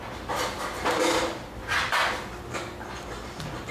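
A soft blanket being handled and unwrapped: several short rustling swishes, the loudest about a second and two seconds in.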